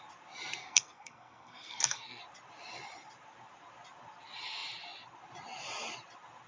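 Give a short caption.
Light metallic clicks and scrapes of locking pliers and fingers on a brass clock movement as the strike hammer is worked loose.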